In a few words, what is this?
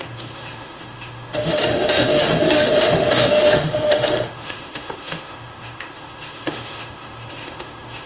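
sewing machine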